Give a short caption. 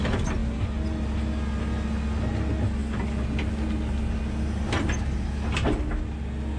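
13-ton excavator running under load: a steady engine drone with a constant whine, broken by knocks and scrapes as the steel bucket digs into soil and brick rubble.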